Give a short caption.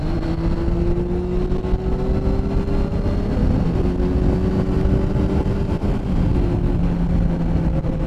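Triumph Trident 660 three-cylinder engine cruising at speed, its note drifting slowly up and down, under heavy wind rumble on the microphone.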